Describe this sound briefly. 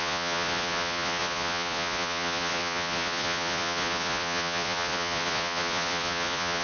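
Steady, even hiss that sounds like rainfall, with a few faint ticks.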